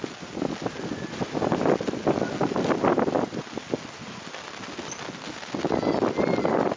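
Wind buffeting the camera microphone in two gusts, a rough crackling rush that swells about one and a half seconds in and again near the end.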